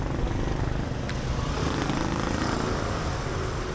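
Street traffic with a motorcycle engine running over a steady low rumble.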